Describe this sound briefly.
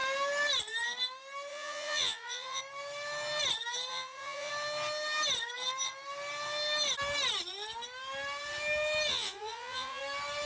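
Homemade mini chop saw: a small DC motor spinning a toothed circular blade whines up to speed.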